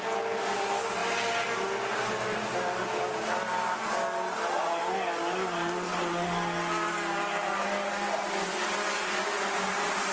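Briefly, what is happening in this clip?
Several junior sedan race cars' engines running hard on a dirt oval, the pitch of the engines rising and falling as the cars lap.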